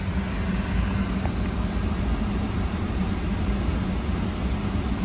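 Steady, even rush of air with a low hum under it, from the Tesla Model Y's cabin climate-control fan.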